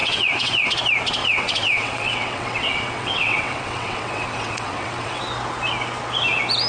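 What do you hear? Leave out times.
Mockingbird singing.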